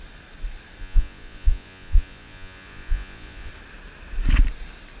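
Footsteps thudding dully on beach sand, about two a second, over a steady hiss of surf. About four and a half seconds in comes a louder, longer thump.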